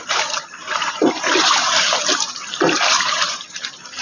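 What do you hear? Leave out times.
Mutton pieces sizzling and bubbling in hot ghee in a karahi while a wooden spatula stirs and scrapes through them in irregular strokes.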